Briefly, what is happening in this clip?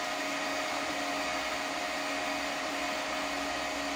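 3D printer running a print: a steady whir of cooling fans with the stepper motors whining as the print head moves. The motor tones shift in pitch a few times.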